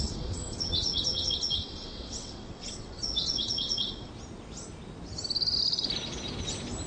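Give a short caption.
Several small birds calling over and over in short, quick phrases of high notes, with irregular gusts of wind rumbling on the microphone underneath.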